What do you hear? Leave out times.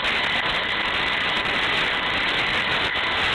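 Loud steady hiss and rumble with a thin, unchanging high whine: electrical noise on the nest camera's audio feed.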